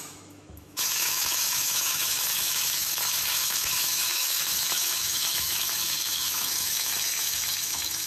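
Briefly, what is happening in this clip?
A few knocks of utensils.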